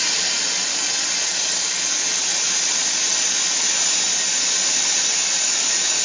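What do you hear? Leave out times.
CNC plasma torch cutting 1-inch-thick steel plate.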